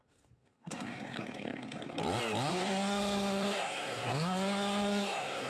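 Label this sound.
chainsaw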